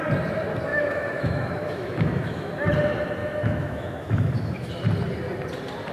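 A basketball being dribbled on a gym floor: a steady run of low thuds about every three-quarters of a second.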